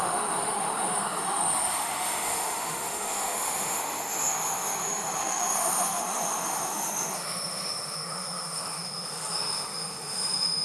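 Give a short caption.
Alouette II helicopter's turbine engine and rotor running as it hovers and sets down, with a steady high turbine whine.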